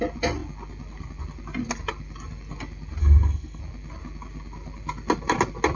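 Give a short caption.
Sheet-metal top cover of a satellite receiver being pressed and shifted into place by hand.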